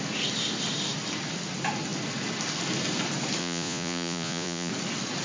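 Steady rain falling on wet brick paving, an even hiss of drops hitting the ground.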